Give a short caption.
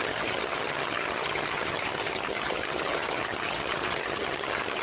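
Heavy rain falling steadily, pattering on the wet road and surrounding surfaces.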